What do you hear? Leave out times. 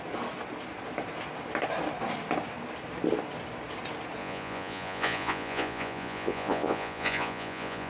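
Water boiling around pork rib bones in a stainless steel pot, bubbling steadily, with scattered clinks and taps of a metal utensil against the pot.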